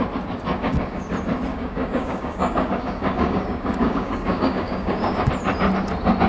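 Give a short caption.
Ex-LMS 3F 'Jinty' 0-6-0 steam tank locomotive hauling a short train of freight wagons, getting steadily louder as it approaches, with the clatter of wheels and wagons.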